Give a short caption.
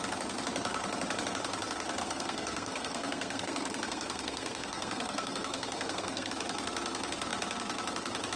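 Cordless impact wrench hammering steadily as it drives the forcing screw of a BeadBuster bead breaker down onto an ATV tire's bead to break it loose from the rim.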